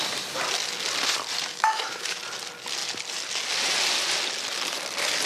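Rustling, crackling noise, with a brief high tone about one and a half seconds in.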